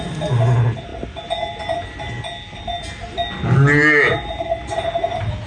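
Sheep bleating: a soft, low call about half a second in and a loud, drawn-out bleat just past the middle. A sheep bell clinks faintly underneath.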